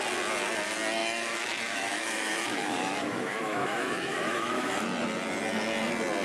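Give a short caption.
Several motocross dirt bike engines revving, their pitch rising and falling as the riders open and close the throttle, overlapping one another.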